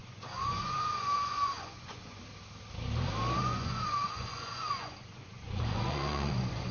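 Off-road car's engine revving up and down under load, with a high whine rising and falling alongside it in two stretches.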